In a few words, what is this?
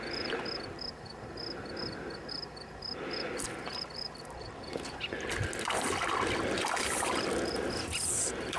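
fish splash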